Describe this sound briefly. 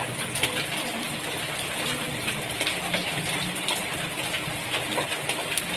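Heavy rain falling steadily, an even hiss.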